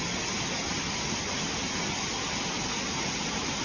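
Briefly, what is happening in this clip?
Shallow rocky stream running over stones in small cascades, a steady, unbroken sound of flowing water.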